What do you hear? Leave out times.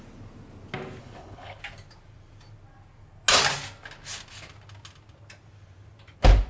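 Oven door being handled.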